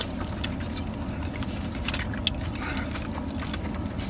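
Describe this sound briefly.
Steady low hum of a car idling, heard from inside the cabin, with faint scattered clicks and chewing sounds.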